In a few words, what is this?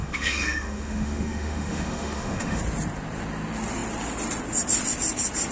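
cat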